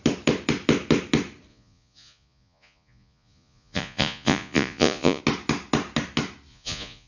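Rubber mallet tapping a 3D-printed plastic gear core on a wooden dowel, in quick light taps about five or six a second: a run at the start, a pause of about two seconds, then a second run and one last tap. The taps are meant to break the core's print-in-place gears free.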